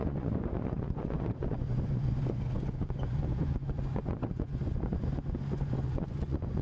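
Side-by-side utility vehicle's engine running at a steady drone while driving, with wind buffeting the microphone.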